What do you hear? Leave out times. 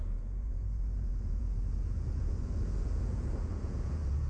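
Motorcycle riding through road traffic past large trucks.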